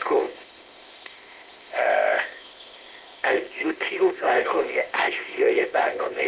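Speech in stretches with short pauses, sounding thin and radio-like as over a telephone line, with a faint steady tone audible in the pauses.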